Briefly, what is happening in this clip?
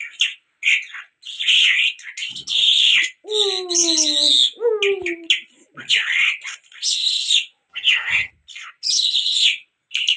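Caged Irani jal songbird singing a long run of fast, high chirping and twittering phrases.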